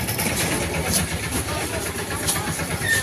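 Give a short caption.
Indistinct background chatter of voices over a steady low rumble, with a few brief knocks.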